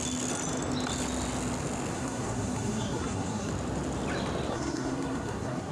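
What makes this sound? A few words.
outdoor ambience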